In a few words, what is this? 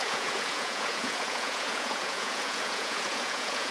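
stream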